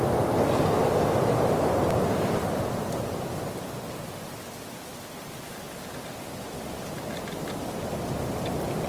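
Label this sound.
crow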